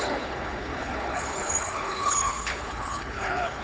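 Outdoor background noise: a steady low rumble, with faint, indistinct voices from people talking quietly nearby.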